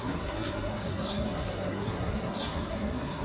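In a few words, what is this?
bird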